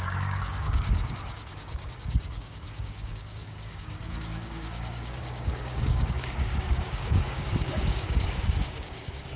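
Insects trilling steadily in a high, fast-pulsing chorus, with gusts of wind rumbling irregularly on the microphone.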